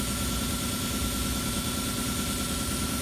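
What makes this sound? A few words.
machine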